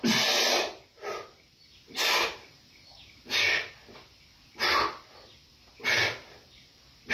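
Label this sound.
breathing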